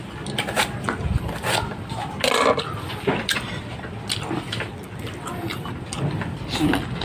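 Close-up mouth sounds of a person biting and chewing raw, unripe soursop flesh, with repeated short wet clicks and smacks and a louder burst about two and a half seconds in. Unripe, the fruit is tough and chewy.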